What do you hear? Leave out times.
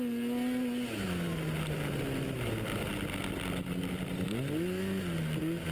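Racing snowmobile engine at speed.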